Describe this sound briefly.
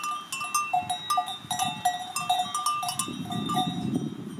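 Cowbells on calves' neck straps clanking and ringing irregularly as the calves move about.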